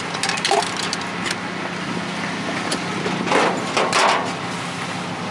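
Scrap metal items being handled and loaded into a pickup truck's bed: a few light clicks and clinks, then two louder clattering knocks about three and a half seconds in as they are set down. A steady low hum runs underneath.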